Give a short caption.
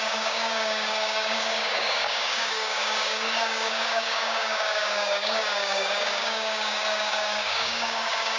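Random orbital sander running steadily on a coffeetree and walnut cutting board.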